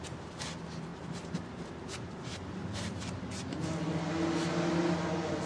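A motor vehicle passes, its engine hum rising and swelling to a peak about four to five seconds in, then easing off. Scattered light clicks and rustles come before it.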